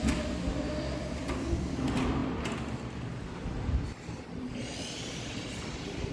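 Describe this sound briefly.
A uPVC balcony door being unlatched by its handle and swung open, with a few sharp clicks from the handle and latch, over a steady low rumble.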